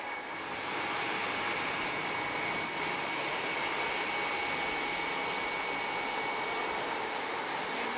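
Ilyushin Il-62M's four rear-mounted Soloviev D-30KU turbofans as the jet taxis past: a steady jet whine with high held tones over a rush of noise, growing louder about half a second in as the aircraft draws near.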